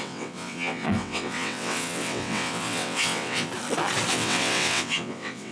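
Eating sounds: chewing king crab leg meat, with scattered small wet clicks and smacks.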